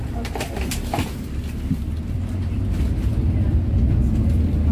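Low rumble of a moving road vehicle heard from inside the cabin, growing a little louder toward the end. A few light rattles come about half a second in, with a sharp knock just after a second.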